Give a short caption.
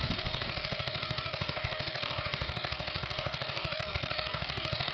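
Nelson Bros. Model 3VSG single-cylinder air-cooled gasoline engine running steadily, its exhaust firing in a rapid, even beat.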